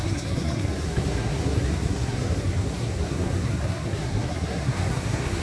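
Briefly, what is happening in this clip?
Ocean surf breaking and washing over rocks, with wind buffeting the microphone in a steady low rumble.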